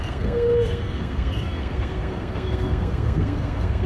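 Bus-stand ambience: a steady low rumble of idling bus engines, with a short steady tone about half a second in.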